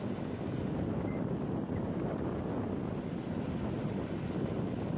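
Strong wind buffeting the microphone ahead of an approaching storm front, over the steady wash of small waves breaking on a lake shore.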